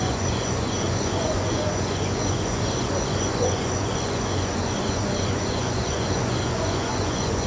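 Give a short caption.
Night insects, crickets among them, chirping in a steady, evenly pulsed rhythm over a continuous high trill.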